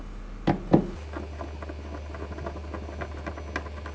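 Two sharp clicks about half a second in, then a run of faint irregular ticks as a screwdriver turns a screw into a small plastic housing, drawing its two halves together.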